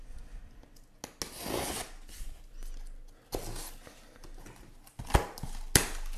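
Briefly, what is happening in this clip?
A cardboard shipping case being opened: a utility knife slits the packing tape and cardboard flaps rustle. Shrink-wrapped boxes are lifted out and set down with irregular light knocks.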